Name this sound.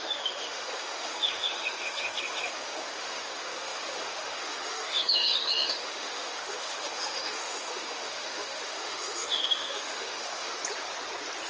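stream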